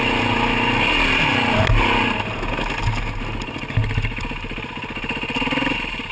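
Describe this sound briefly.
Yamaha dirt bike engine running under way on a rough dirt track.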